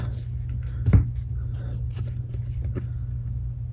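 Donruss football trading cards being flipped through by hand: faint scrapes and flicks of card stock sliding over one another, with one brief louder sound about a second in.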